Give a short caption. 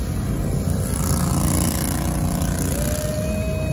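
Mud-bogging truck engine running, a loud steady low rumble.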